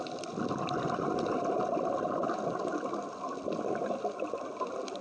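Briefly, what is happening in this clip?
Scuba diver breathing through a regulator, heard underwater. Each exhale is a rushing, gurgling burst of bubbles, and a higher hiss comes with each inhale, a few slow breaths in all, with faint scattered clicks in between.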